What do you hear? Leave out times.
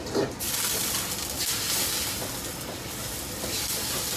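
Tap water running into a wok as it is scrubbed out with a wok brush, with scrapes and clanks of metal now and then.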